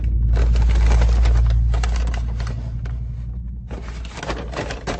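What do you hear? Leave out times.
Paper takeout bag rustling and crinkling as it is handled right up against the microphone.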